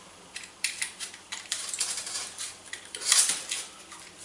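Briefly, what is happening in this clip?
Small clicks and scrapes as cardboard packing is cut and pulled off a metal lamp arm.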